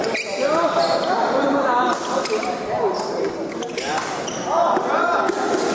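Badminton rackets striking a shuttlecock during a doubles rally, several sharp hits spaced about a second apart, echoing in a large gym hall, under continuous voices talking.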